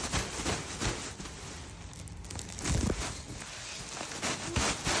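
Woven plastic sack crackling and rustling as dry grass is shaken out of it onto brick paving, with a dull thump a little past halfway and another near the end.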